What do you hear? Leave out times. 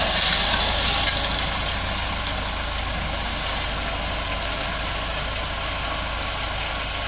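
Tractor diesel engine running steadily under load while pulling a disc plough through dry ground.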